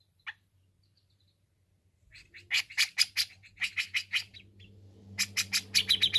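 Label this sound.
bulbul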